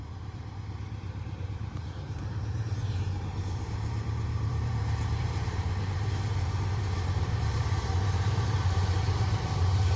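Diesel locomotive leading a Norfolk Southern freight train approaching, its engine a steady low rumble that grows louder as it nears.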